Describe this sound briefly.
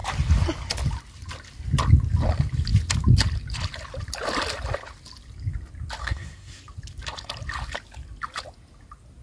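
Hands digging through shallow muddy water and wet straw.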